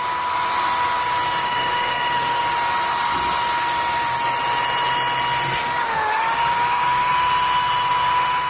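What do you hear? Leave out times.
Electric drill spinning a wheel attachment against a rusty axe head, scrubbing off rust with a steady high whine.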